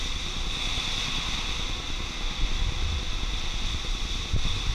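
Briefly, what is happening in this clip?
Typhoon rain falling steadily on a wet street, a continuous hiss.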